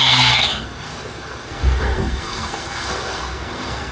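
A Shetland sheep bleats once, briefly, right at the start: a hungry flock that has not yet been fed. Then quieter shuffling and low thuds as the flock moves about on the straw.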